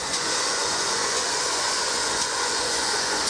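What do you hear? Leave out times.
A GWR 64xx 0-6-0 pannier tank steam locomotive working a passenger train past.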